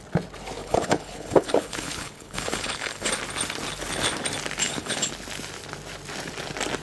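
Bubble wrap and a plastic parts bag crinkling and rustling as they are handled and pulled out of a box. The rustle is continuous, with many small sharp crackles.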